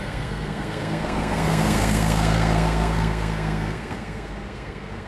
Trip - London Waterloo to Wigmore Hall - Trip from London Waterloo to Wigmore Hall
Start: Jubilee Line Northbound platform at London Waterloo underground station.
00:01:00 One train arrives and leaves
00:02:30 Another train comes. I get on.
00:04:27 Arrives at Westminster
00:05:20 Leaves Westminster
00:06:40 Arrives at Green Park
00:07:15 Leaves Green Park
00:08:30 Arrives Bond Street. I get off.
00:09:00 Another train arrives at the Southbound platform
00:09:30 Escalators (1)
00:10:15 Escalators (2)
00:11:00 Ticket barriers
00:11:22 Stairs to Oxford Street
00:11:45 Walk onto Oxford Street
00:12:30 Wait at crossing
00:13:05 Crossing beeps. I don't cross.
00:14:00 I cross
00:14:10 Walk down the side of Debenhams
00:15:00 Walking down Marylebone Lane, Henrietta Place, Welbeck Street
00:16:00 Crossing Wigmore Street to Wigmore Hall